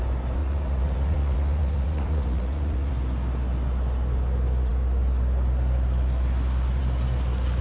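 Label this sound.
car engine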